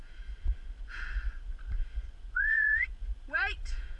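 A single short whistled note that rises in pitch, about two-thirds of the way in, then a brief pitched call that sweeps up and back down near the end. Under both are breathy rushes about once a second and a low rumble of movement on the microphone.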